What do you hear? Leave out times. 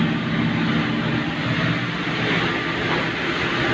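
Steady drone of a WAG-7 electric locomotive's machinery running, heard inside its cab. It is loud and unbroken.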